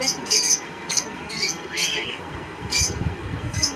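Small cage birds in an aviary chirping: a steady stream of short high-pitched chirps, several a second, from more than one bird.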